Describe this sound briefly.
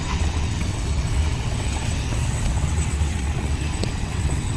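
Small electric motors of a radio-controlled foam model plane running on the ground, their whine rising and falling several times as the throttle is worked, over a steady low rumble of wind on the microphone.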